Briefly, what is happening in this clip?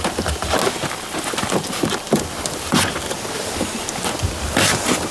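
Hands working gum into the stitched seam of a birchbark canoe: scattered light crackles and taps on the bark.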